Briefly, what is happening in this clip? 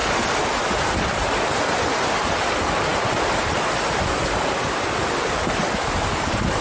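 Ocean surf washing in steadily, swelling and easing.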